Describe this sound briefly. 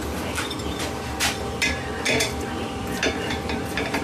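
Metal hand tools clinking and clattering while pliers are fetched.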